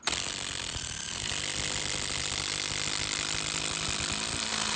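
Cordless impact driver with a socket hammering a 6-inch lag screw up into wooden floor boards: a fast, steady rattle of impacts, the hammer mechanism working against the high torque the long lag screw needs. It starts a moment in and stops abruptly just before the end.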